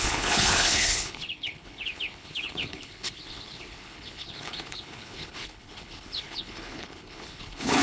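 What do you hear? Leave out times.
Snake hissing.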